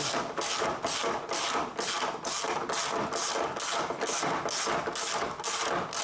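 Socket ratchet wrench on a long extension turning out a 10 mm bolt, its pawl clicking in short bursts about twice a second with each back-swing of the handle, until it stops at the end.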